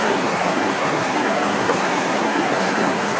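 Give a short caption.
Stream water rushing at a steady, even level.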